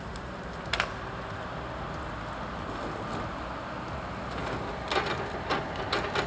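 Tigercat log loader's diesel engine running steadily while it handles logs. There is one sharp knock about half a second in, and a run of several knocks and clunks of logs in the grapple in the second half.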